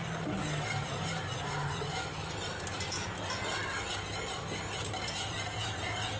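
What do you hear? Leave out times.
Wire whisk stirring milk in a steel saucepan, with small clinks of the wires against the pan, over a faint steady low hum. Cornflour slurry is being whisked into the milk to thicken it.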